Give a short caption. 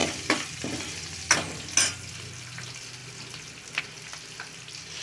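A steel ladle scraping and clinking against a steel kadai while stirring shallots, garlic, green chillies and mustard seeds frying in oil for a tempering.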